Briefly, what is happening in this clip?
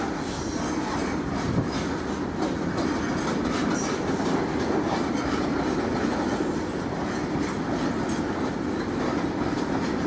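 BTPN tank wagons of a freight train rolling past close by, their wheels clacking over the rail joints in a steady run of clicks. A few times the wheels give brief high-pitched screeches.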